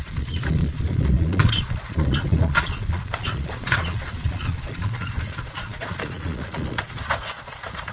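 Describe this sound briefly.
Hooves of a two-horse team clopping on a gravel road as they pull a wooden-wheeled stagecoach past, with scattered clicks and rattles from the harness and wagon.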